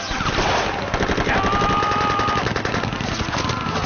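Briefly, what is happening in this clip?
Rapid, unbroken machine-gun fire with other gunshots mixed in, a dense battle volley.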